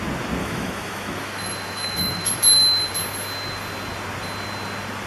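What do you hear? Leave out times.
Heavy summer thunderstorm downpour hissing steadily.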